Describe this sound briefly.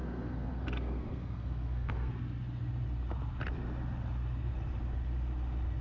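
Fishing boat's engine running with a steady low drone, heard from on board.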